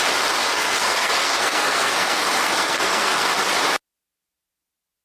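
Studio audience applauding steadily. The applause cuts off suddenly about three and a half seconds in.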